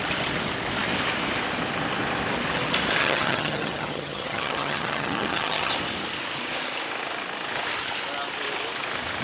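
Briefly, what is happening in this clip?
Steady seaside ambience of small waves washing on a pebble shore, with the low hum of a distant boat engine and faint voices.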